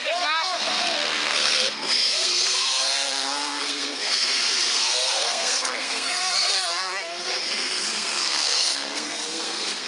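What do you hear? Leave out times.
Motocross bike engines revving, the pitch sweeping up and down repeatedly as riders accelerate and shift past on the dirt track.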